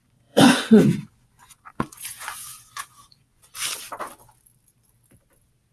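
A short cough about half a second in, followed by a click and soft paper rustling as a picture book is handled and lowered.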